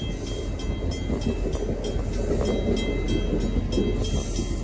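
Passenger rail coaches rolling past at close range: steel wheels rumbling on the rails with a steady run of rhythmic clicks.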